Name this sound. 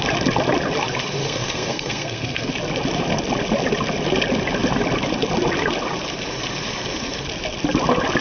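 scuba bubbles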